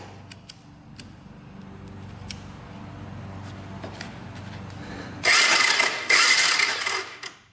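A faint steady low hum, then about 5 seconds in the 1998 Honda Fourtrax 300's electric starter cranks the engine for about two seconds, with a short break midway. It spins with an even whir and no compression strokes, since the spark plug is out for a spark check.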